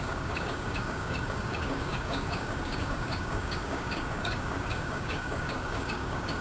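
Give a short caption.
Fasco Vanity Fair ceiling fan, its flywheel broken and housing loose, running very slowly on low.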